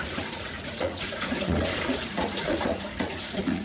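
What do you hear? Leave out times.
Kitchen tap running into a stainless steel sink while hands wash under the stream, with a few sharp knocks.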